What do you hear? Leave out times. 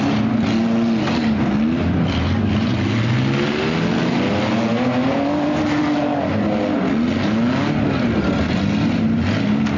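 Several demolition derby cars' engines revving hard and dropping back, many rising and falling pitches overlapping in a continuous loud din, with scattered bangs of the cars colliding.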